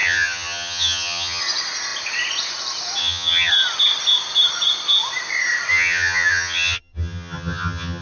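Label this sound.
birds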